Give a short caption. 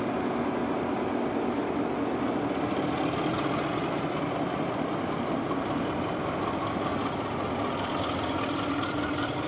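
A train running on the line.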